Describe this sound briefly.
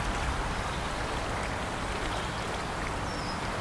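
Steady rushing of a flooded river, with a heavy low rumble.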